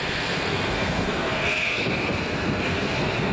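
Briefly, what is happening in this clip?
Blackpool Balloon Car 706 double-deck tram running on its rails: a steady rumble and rush of wheel and track noise.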